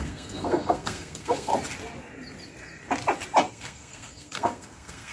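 Aseel hen clucking: short, soft clucks in small irregular groups every second or so.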